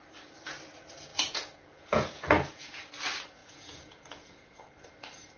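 A handful of light knocks and clicks from kitchen utensils and containers being handled, the two loudest close together about two and two and a half seconds in.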